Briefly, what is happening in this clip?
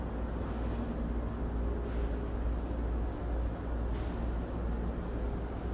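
Cabin running noise inside a JR East E127 series electric train car: a steady low rumble of the wheels on the rails with a faint steady motor hum, and a few soft clicks.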